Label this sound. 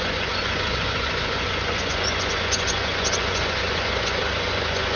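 engine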